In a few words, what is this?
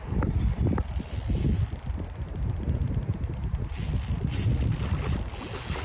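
fishing reel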